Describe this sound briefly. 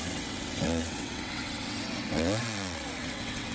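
Two-stroke chainsaw idling, its engine revved in four short blips that rise and fall in pitch.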